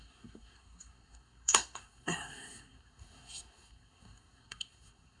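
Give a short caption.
Handling noise from a hand moving plush toys close to the microphone: a few soft clicks and rustles.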